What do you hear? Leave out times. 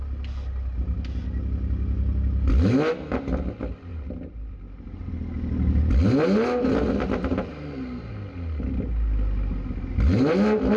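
Toyota Supra's 3.0-litre turbocharged inline-six through an AWE Touring Edition non-resonated exhaust, revved in quick blips while parked.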